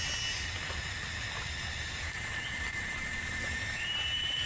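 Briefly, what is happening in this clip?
Rainforest ambience: insects buzzing with a steady high drone and a higher hiss that swells and drops in blocks.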